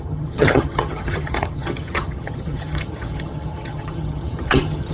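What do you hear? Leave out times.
Brown paper mailer rustling, crinkling and tearing as it is opened and a paperback book is slid out, in irregular bursts.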